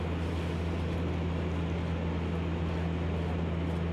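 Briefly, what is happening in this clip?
Steady machine drone with a deep, unchanging hum, as from a running engine or motor.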